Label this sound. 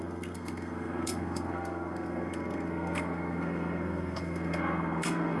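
engine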